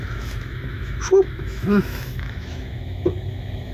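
Two brief wordless vocal sounds from a man, a short hum or murmur about a second in and a weaker one just after, over a faint steady low background noise.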